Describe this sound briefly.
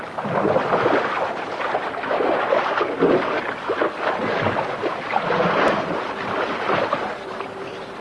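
Elephant calves wallowing in shallow muddy water, making irregular splashing and sloshing.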